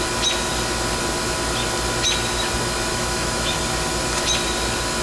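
A few short, high bird chirps, spaced irregularly, over a steady low hum.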